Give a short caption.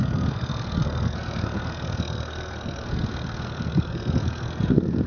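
1944 Farmall Super A's four-cylinder gas engine running steadily as the tractor drives.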